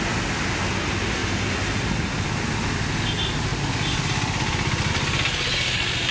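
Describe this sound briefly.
Heavy road traffic: truck and car engines running and idling, with tyre noise on a wet, waterlogged road.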